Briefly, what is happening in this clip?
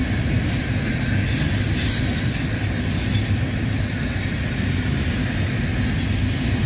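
Coal train's freight cars rolling past: a steady rumble of steel wheels on rail.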